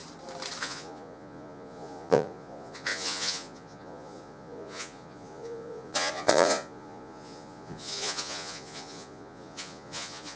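A metal baking tray knocking and clattering, with the rustle and scrape of baking paper, as floured dough loaves are pushed together on it. There is a sharp knock a little over two seconds in and a louder double clatter just past the middle.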